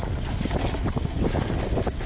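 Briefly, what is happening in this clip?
Wind rushing over the microphone with a steady low rumble, and frequent rattles and knocks from a mountain bike riding fast over a rough, sandy forest trail.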